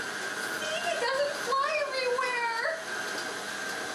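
Electric tilt-head stand mixer running at its low starting speed with a steady motor whine, mixing wet meatloaf mixture in its bowl. From about a second in to about three seconds, a high voice wavering in pitch sounds over it.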